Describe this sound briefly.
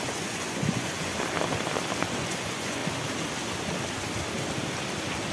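Heavy rain falling steadily, an even wash of noise with scattered single drops ticking louder.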